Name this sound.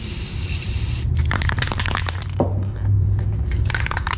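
spray paint can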